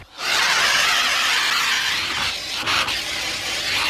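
A loud, steady hiss, starting about half a second in after a short burst, with the level wavering slightly.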